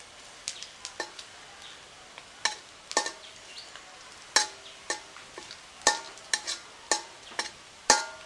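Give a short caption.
A metal spatula scraping and knocking around a wok where onion paste and garlic fry gently in mustard oil.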